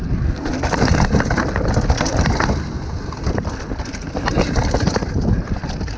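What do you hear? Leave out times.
Mountain bike descending a trail, heard from a camera mounted on the rider: tyres rolling over dirt, roots and wooden boardwalk, with repeated sharp knocks and rattles from the bike and wind noise on the microphone.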